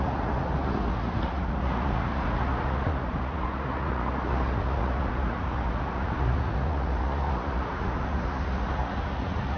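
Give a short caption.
Steady city street traffic: passing motor vehicles with a low engine rumble that swells and fades as they go by, over a continuous wash of road noise.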